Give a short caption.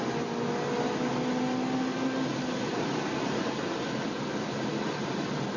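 2007 Honda Civic Si's supercharged 2.0-litre four-cylinder engine running hard at high revs, heard from inside the cabin over steady road and wind noise. The engine note holds steady.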